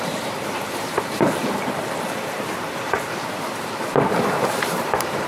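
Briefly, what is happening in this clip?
Aerial firework shells going off as a series of sharp bangs, about seven of them at irregular intervals.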